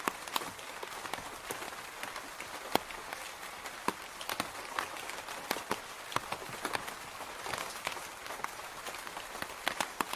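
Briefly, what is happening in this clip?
Rain falling on a roof: a steady hiss with many irregular, sharp individual drop hits.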